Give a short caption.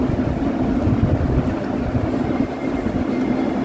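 Electric fan running: a steady hum, with low buffeting of its moving air on the microphone.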